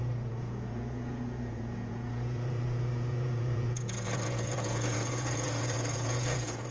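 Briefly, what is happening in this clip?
Delta wood lathe running with a steady motor hum.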